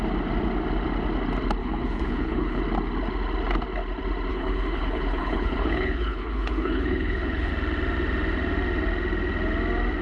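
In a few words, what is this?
motorcycle engine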